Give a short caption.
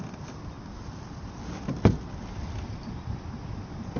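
An angler handling a spinning rod and reel.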